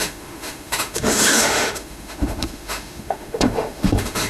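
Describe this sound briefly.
Scattered workshop handling noises: short knocks, clicks and rubbing as tools and equipment are shifted about on a wooden workbench.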